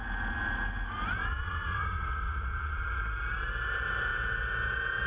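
DJI Phantom quadcopter's brushless motors and propellers running on the ground before takeoff: a steady multi-tone whine that rises briefly about one and a half seconds in, with prop wash buffeting the drone-mounted GoPro's microphone into a low rumble.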